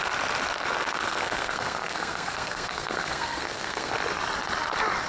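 Sausages and foil-wrapped meat sizzling on a charcoal grill, a steady hiss with many small scattered pops and crackles.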